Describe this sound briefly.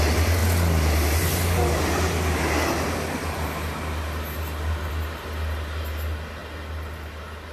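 Diesel express train approaching and running through the station without stopping.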